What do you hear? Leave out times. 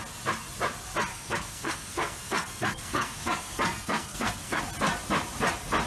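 Walt Disney World Railroad steam locomotive chuffing in a steady rhythm.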